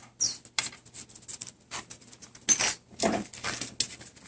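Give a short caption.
Miniature poodle puppies scampering on patio pavers: many short clicks and taps from paws and claws, with frequent brief high chirps that fall in pitch.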